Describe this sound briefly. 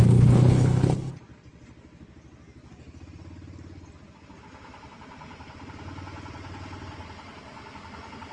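Loud, steady vehicle engine drone with a strong low hum, heard while driving behind a dump truck.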